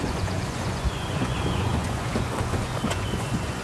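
Hoofbeats of a horse trotting on a sand arena, soft and muffled, over a steady low rumble.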